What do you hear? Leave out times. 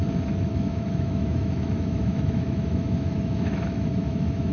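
Cabin noise of an Airbus A350-1000 on its takeoff roll: a steady deep rumble from its Rolls-Royce Trent XWB engines and the wheels on the runway.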